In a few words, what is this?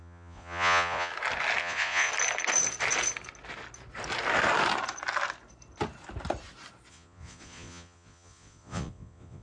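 cat food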